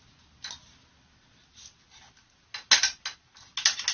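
Speargun reel clicking as the nylon shooting line is pulled taut: a few faint clicks, then quick runs of sharp ratchet-like clicks about three seconds in and again near the end.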